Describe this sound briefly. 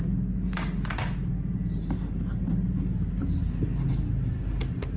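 Plastic CD jewel cases being handled: a few light clicks.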